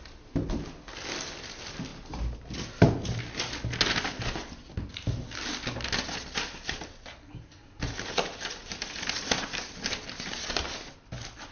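Paper and cardboard rustling and scraping as manuals and papers are stuffed back into a cardboard laptop box, with small clicks and one sharp knock of the cardboard about three seconds in.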